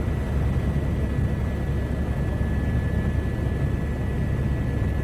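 Helicopter engine and rotors running: a steady, loud low rumble with a steady high whine over it.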